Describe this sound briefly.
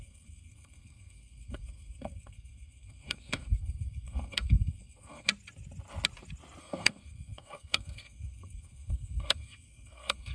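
Small kitchen knife slicing garlic cloves on a plate.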